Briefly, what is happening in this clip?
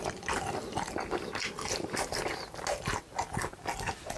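Close-miked mukbang eating: steady wet chewing, lip smacks and mouth clicks of someone eating grilled pork intestines (gopchang) and tteokbokki.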